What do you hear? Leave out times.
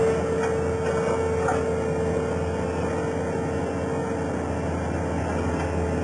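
Skid steer loader with a fork grapple running.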